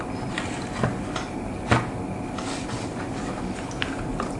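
Scattered small clicks and taps of parts being worked by hand on a Stihl MS271 chainsaw's fuel tank and handle assembly, with one sharper click about two seconds in.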